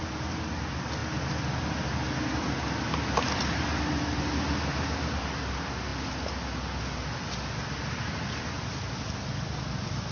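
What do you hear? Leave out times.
Steady forest ambience.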